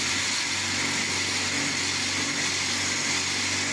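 Vibrator motor on a mobile cinder-block machine running, shaking the steel mould full of concrete mix to compact the blocks: a loud, steady buzzing rattle over a low hum that switches on abruptly.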